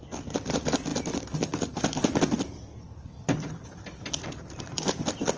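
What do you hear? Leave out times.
A plastic food container of raw shrimp, minced garlic and anise seed shaken hard by hand, its contents and snap-lock lid rattling and knocking in two rounds of rapid shaking.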